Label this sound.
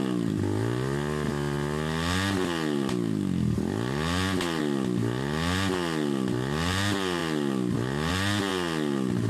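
motorcycle exhaust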